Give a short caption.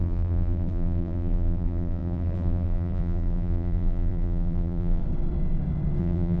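Volvo B7RLE bus's inline-six diesel engine and drivetrain heard inside the moving bus, a steady low rumble whose pitch rises and falls a few times as the bus speeds up and slows.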